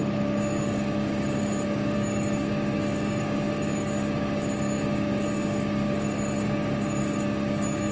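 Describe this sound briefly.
Komatsu PC200-8MO excavator's diesel engine running steadily at high revs, about 2,050 rpm, heard from inside the cab.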